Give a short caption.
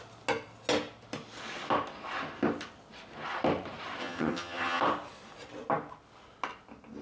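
Steel card scraper drawn over a wooden tool handle in repeated scraping strokes, taking off fine shavings.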